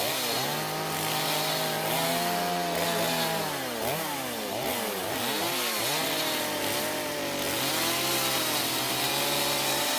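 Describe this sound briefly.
Two-stroke chainsaw carving into a wooden log, its engine revving up and down over and over as the throttle is worked through short cuts, with a few briefly steady stretches.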